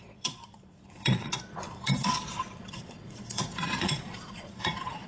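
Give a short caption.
Metal spoon clinking and scraping against a glass bowl of loose freezer frost, mixed with crunching as the frost is chewed, in irregular bursts of sharp clicks. A steady low hum runs underneath.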